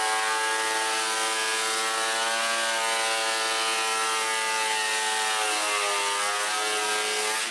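Benchtop thickness planer running, a steady motor whine whose pitch dips briefly late on, as boards are fed through to bring them to an exact thickness.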